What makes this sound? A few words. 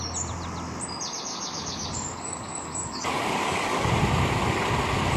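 running water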